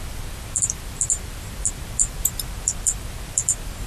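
Computer mouse clicking, a dozen or so short, sharp clicks at irregular intervals, some in quick pairs, over faint low hum.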